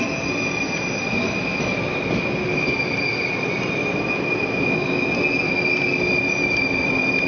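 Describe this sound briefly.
Wheel squeal from a yellow four-car electric train as it moves slowly along the platform. A single steady, high-pitched squeal rides over the rumble of the wheels on the rails and grows louder.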